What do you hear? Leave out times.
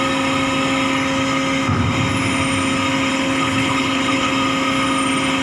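Ship's deck machinery running with a steady drone and a constant pitched hum that does not change.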